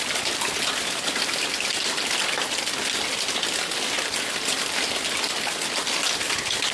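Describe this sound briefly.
Water dripping and trickling off an icefall: a faint, steady patter of drops, with scattered sharper ticks.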